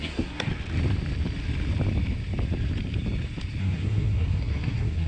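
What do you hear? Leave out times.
Mountain bike rolling along a dirt forest singletrack, with wind buffeting the microphone and tyre noise.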